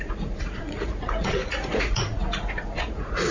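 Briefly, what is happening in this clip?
Metal spoons and chopsticks clinking and tapping against bowls and dishes while eating, a scatter of short sharp clicks throughout.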